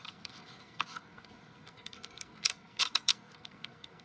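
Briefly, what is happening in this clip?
Clear sticky tape pulled off a plastic desk dispenser and torn on its cutter, with paper rustling as the tape is pressed onto a rolled paper tube.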